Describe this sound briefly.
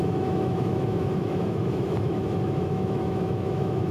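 Jet airliner cabin noise during the climb after takeoff: a steady engine drone over a deep rumble.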